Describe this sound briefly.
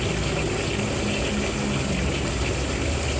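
Water trickling and splashing down a rock-style patio fountain, a steady flow with a low hum underneath.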